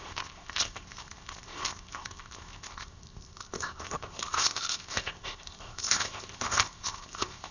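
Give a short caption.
A dog chewing strawberry-flavoured puffed rice sticks, with crisp crunches coming in quick irregular runs.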